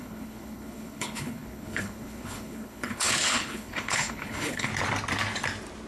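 Metal tweezers clicking and scraping against a smartphone's internal frame and plastic parts, in scattered small ticks, with one louder half-second scrape about three seconds in.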